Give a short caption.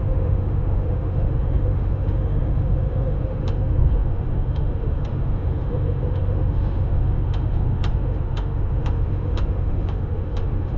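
Volvo FH Aero truck heard from inside the cab while driving slowly: steady low engine and road rumble with a faint steady whine.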